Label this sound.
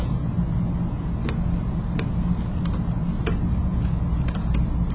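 computer keyboard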